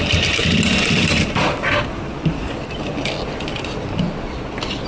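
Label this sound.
sewing machine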